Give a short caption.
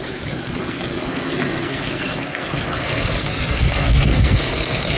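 Spring water trickling and running through the stone basins of a holy well.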